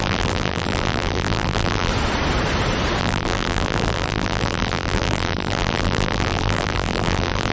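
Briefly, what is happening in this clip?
Large river waterfall in heavy flow: a steady, unbroken rush of water pouring over rock ledges, even in level throughout.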